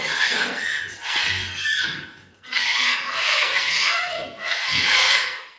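Blue-and-yellow macaw making a string of harsh, raspy calls, each about a second long, with short gaps between them.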